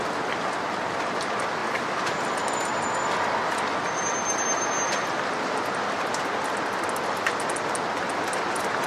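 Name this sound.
rain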